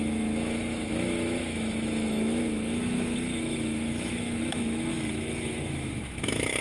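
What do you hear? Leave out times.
Can-Am XMR 1000R ATV's V-twin engine running at trail speed, heard from the rider's seat, its pitch rising and falling with the throttle.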